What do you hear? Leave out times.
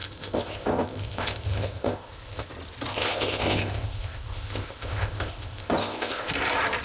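Romex 14-3 house cable with ground being drawn by hand past the side blade of a prototype solid-wire stripper, slitting its plastic outer sheath. The sound is a series of scraping, rustling pulls broken by many clicks and clinks from handling the cable against the metal stripper.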